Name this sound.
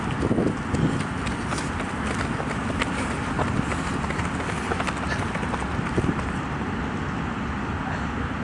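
players shouting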